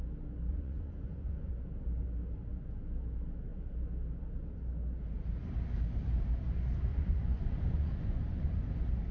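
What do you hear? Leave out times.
Cabin noise of the 500 Series Hello Kitty Shinkansen running: a steady low rumble.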